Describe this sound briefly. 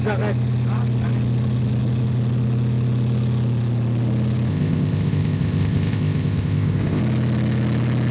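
Vehicle engine running at an unchanging speed: a loud, even, low drone with no revving.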